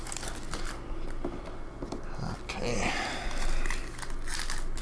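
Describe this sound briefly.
Trading-card pack wrappers crinkling and tearing and a stack of cards being handled and flicked through, a run of crisp crackles and clicks.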